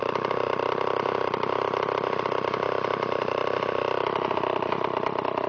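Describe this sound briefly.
Vintage Homelite 900-series two-stroke chainsaw running unloaded on the ground.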